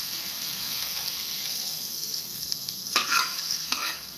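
Hot ghee tempering with spices sizzling steadily in a small aluminium pan. About three seconds in, a metal spoon scrapes and taps the pan as the tadka is poured out, with sharp clicks and one louder knock near the end.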